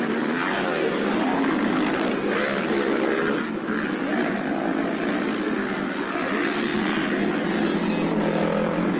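Several dirt-bike racing motorcycle engines running hard together, their pitch rising and falling as the riders rev and shift.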